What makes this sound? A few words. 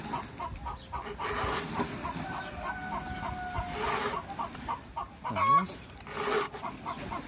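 chainsaw file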